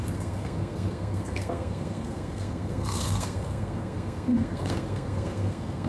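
Close-up eating sounds: fingers pulling apart crispy deep-fried tilapia and mouths chewing, with scattered crackles and wet smacks over a steady low hum. A short knock about four and a half seconds in is the loudest sound.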